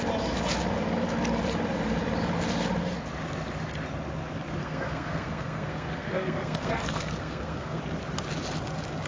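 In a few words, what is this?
motorboat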